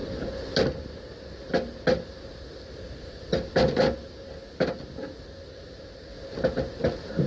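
Sharp metal clicks and knocks, about ten in small clusters, as hydraulic cylinder parts and hand tools are picked up and set down during a seal repack, over a steady low hum.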